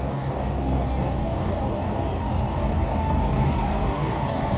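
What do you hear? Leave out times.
Tractor diesel engine running steadily, a low even hum.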